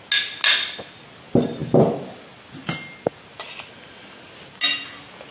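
A metal spoon clinking and knocking against a small ceramic bowl and a glass mixing bowl as cubes of soft cheese are scraped in, about eight irregular clinks, two of them duller knocks near the middle.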